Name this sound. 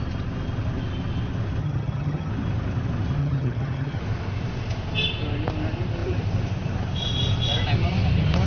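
vehicle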